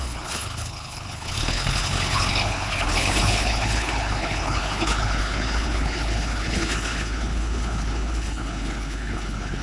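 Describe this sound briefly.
Farm tractor's engine running steadily while it pulls a disc plough through dry, clumpy soil.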